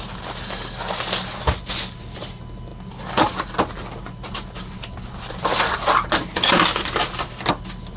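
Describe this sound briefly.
A cardboard trading-card box being opened by hand and its foil-wrapped packs lifted out: rustling and crinkling of cardboard and foil, with many short sharp crackles and snaps.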